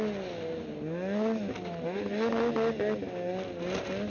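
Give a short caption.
Snowmobile engine running under way, its pitch rising and falling again and again as the throttle is opened and eased.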